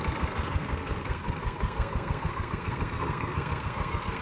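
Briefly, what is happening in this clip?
Two-wheel walking tractor's single-cylinder diesel engine running steadily with a rapid, even chugging beat while its rotary tiller churns the soil.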